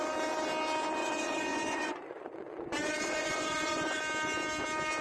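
Tugboat horn sounding two long blasts, the first about two seconds, the second starting just under a second later and held longer.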